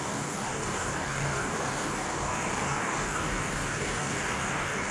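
Distant twin-turboprop engines of an ATR 72-500 airliner running steadily: an even rushing noise with a faint low hum.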